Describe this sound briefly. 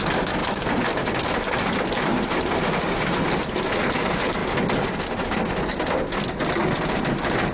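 Hail and heavy rain pelting down on a road and cars, a dense steady clatter of countless small impacts.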